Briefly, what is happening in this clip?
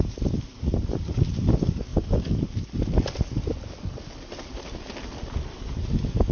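Wind buffeting the camera microphone on a mountain bike riding fast down a dirt trail, with uneven low bumps and rumble from the bike over rough ground.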